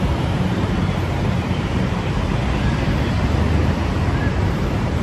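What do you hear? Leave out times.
Bombardier Innovia APM 300 automated people mover running along its concrete guideway, heard from on board: a steady low rumble of its rubber tyres and drive.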